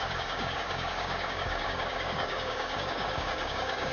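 Simulated diesel locomotive engine sound from the sound decoder and speaker of an HO-scale Athearn SD90MAC-H model locomotive, running steadily as the model moves along the track.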